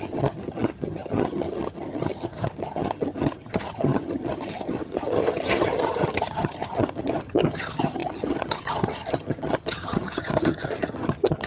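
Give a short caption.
Close-up chewing and crunching of frost-coated ice, a dense run of sharp cracks and crackle.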